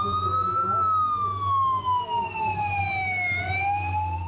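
Police motorcycle's siren wailing, its pitch slowly rising, falling over a couple of seconds and rising again as the motorcycle passes. It gets quieter near the end.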